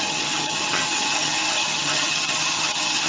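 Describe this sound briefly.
Horizontal band sawmill running: a steady mechanical whine with a high hiss.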